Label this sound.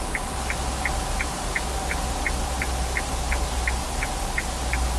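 turn signal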